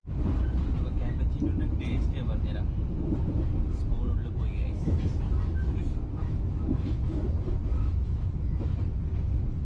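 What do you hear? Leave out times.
Passenger train running, a steady low rumble inside the carriage, with other passengers' voices heard faintly.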